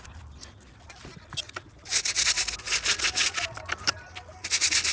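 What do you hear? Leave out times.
A stiff plastic-bristle scrub brush scrubs a wet, soapy seatbelt webbing in quick back-and-forth strokes. The strokes come in several bursts with short pauses between them.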